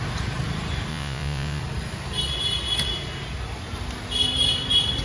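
Steady low outdoor rumble, like road traffic, with two short bursts of high-pitched chirping, about halfway through and again near the end.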